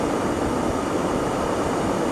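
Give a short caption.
A steady, loud rushing noise with no breaks or distinct events.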